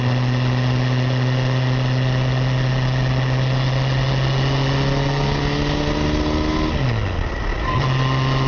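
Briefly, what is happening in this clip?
2006 Yamaha FZ1N's 20-valve, 998 cc inline-four engine from the saddle.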